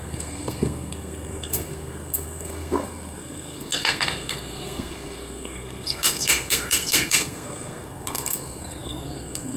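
Eggs being cracked into a stainless-steel cake tin: three sharp taps about four seconds in, then a quick run of about seven louder taps as a shell is knocked open a couple of seconds later, with a few faint clicks of shell against steel around them.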